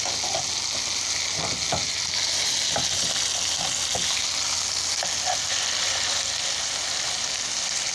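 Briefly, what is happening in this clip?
Boneless skinless chicken breasts sizzling as they fry in melted butter in a skillet, with a few sharp taps and clicks.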